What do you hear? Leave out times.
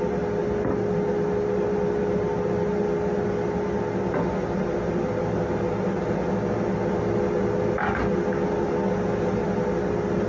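Shop vacuum on the table saw's dust hose running with a steady hum. Scattered sharp knocks as wood strips and boards are set down on the saw table.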